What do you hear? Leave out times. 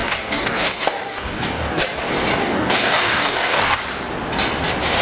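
Steel shovel chopping and scraping through a heat-baked sand casting mould, crunching up the sand, with clumps dropping onto plastic sheeting and the blade scraping over the cast iron casting underneath. The knocks and scrapes come in quick irregular strokes, with a couple of short pauses.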